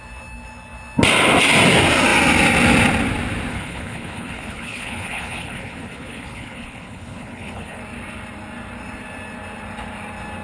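Shipboard missile launch: a sudden blast about a second in, then the rocket motor's roar for about two seconds, fading as the missile climbs away, over steady wind and ship noise.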